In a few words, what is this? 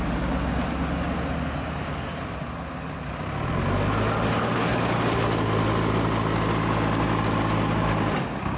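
backhoe loader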